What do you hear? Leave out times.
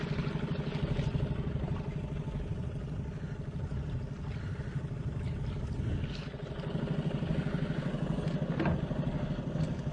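A boat motor running steadily.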